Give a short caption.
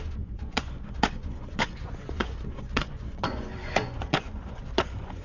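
Inline skates on concrete and metal: a run of sharp clacks from skate frames and wheels striking ledges and stairs.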